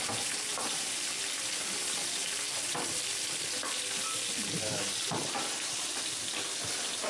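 Battered fish pieces sizzling in oil in a stainless steel skillet, stirred with a wooden spatula that clicks and scrapes against the pan several times.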